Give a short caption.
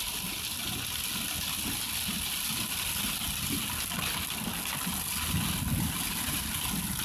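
Heavy rain hitting a car's roof and windshield, heard from inside the moving car.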